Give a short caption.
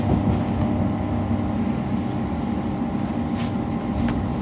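Interior running noise of a Class 345 electric train travelling at speed: a steady rumble and hum.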